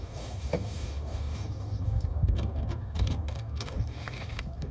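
Plastic rubbing and scraping with a few light clicks as the scan tool's OBD-II plug is pushed into the car's diagnostic port under the dashboard, over a low steady rumble.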